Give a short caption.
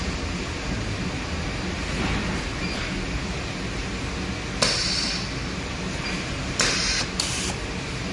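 Semi-automatic connector cable soldering machine at work: about eight short hissing bursts at irregular intervals over a steady low hum, as wires are soldered to the pins of a round military connector.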